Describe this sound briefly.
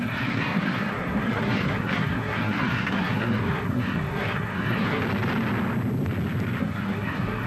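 Gas venting from Mount Etna's small ash crater.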